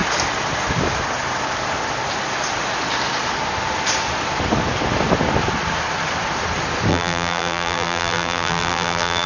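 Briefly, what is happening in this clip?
City street traffic at night, a steady hum of road noise.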